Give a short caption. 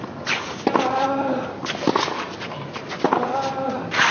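A clay-court tennis rally.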